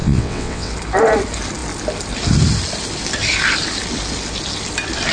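Boiled potatoes frying in hot oil in a wok-style pan: a soft sizzle, broken by a few dull knocks and scrapes of a metal spatula stirring them.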